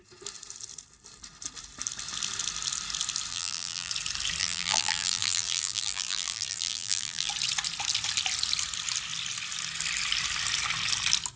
Sound effects > Objects / House appliances
Running tap 01
I recorded a running tap. I placed my hand under the stream.
bath, bathroom, drain, drip, faucet, running, sink, splosh, tap, tub, water